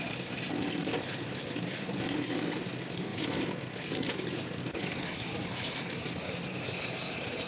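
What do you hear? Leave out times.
Tap water running steadily into a stainless steel sink while makeup sponges are squeezed and rinsed under the stream.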